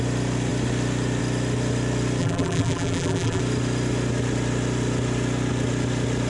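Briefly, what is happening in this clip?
Craftsman two-stage snowblower's gas engine running steadily up close.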